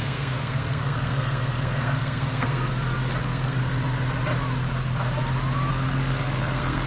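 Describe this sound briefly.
A Jeep Cherokee's engine runs with a steady low drone as the 4x4 crawls through deep mud.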